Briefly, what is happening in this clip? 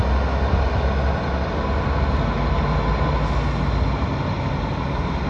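Heavy trucks' diesel engines running across a wide yard, a steady low rumble under an even wash of noise.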